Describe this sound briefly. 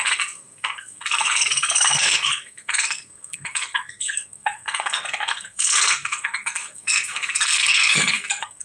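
A flock of budgerigars chattering and warbling in short, overlapping bursts, with light clicks of birds pecking and cracking seed.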